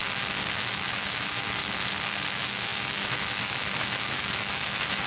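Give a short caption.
Steady hiss and drone of a C-130 Hercules airtanker's cockpit in flight, the turboprop engines and airflow blending into an even noise with a faint steady hum.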